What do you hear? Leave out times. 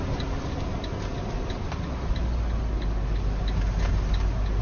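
Windblown sand striking the car, heard from inside the cabin over the car's low, steady road and engine rumble.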